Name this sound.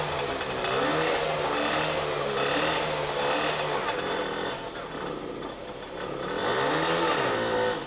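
moped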